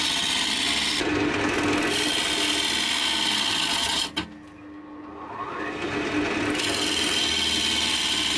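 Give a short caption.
Belt grinder running steadily as a bowl gouge is sharpened against the belt.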